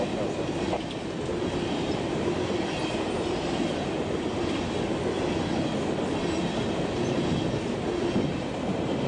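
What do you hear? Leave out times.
Empty coal cars of a freight train rolling past.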